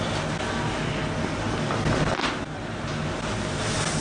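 A single short, sharp crack about two seconds in as a chiropractic thrust is delivered to the upper thoracic spine at T3, over a steady low hum.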